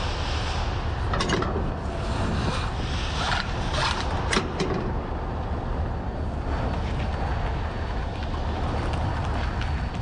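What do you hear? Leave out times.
Yellow cargo strap webbing being pulled and handled against steel wire rod coils and the flatbed's side rail: scraping and rubbing with many sharp clicks and knocks, thickest through the first two-thirds. A steady low engine rumble runs underneath.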